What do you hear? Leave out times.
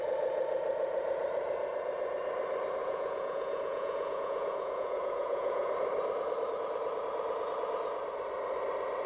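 Radio-controlled model wheel loader running steadily as it digs into sand and lifts a loaded bucket.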